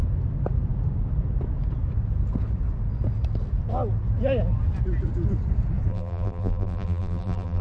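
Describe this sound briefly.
Steady low rumble of wind on a body-worn camera's microphone on an open field.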